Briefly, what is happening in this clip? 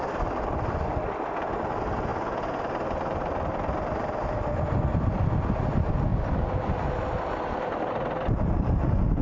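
Go-kart engine running hard, heard from the driver's seat, its note rising and falling as the kart speeds up and slows through the corners, with low rumble from the kart and wind.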